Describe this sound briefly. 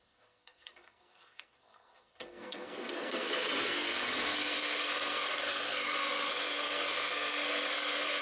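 Angle grinder with an abrasive disc grinding the steel head of a ball-peen hammer held in a vise: two long stretches of loud, steady grinding hiss with short pauses between.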